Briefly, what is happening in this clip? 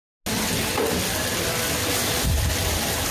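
Fish and crayfish tails sizzling on a gas grill plate.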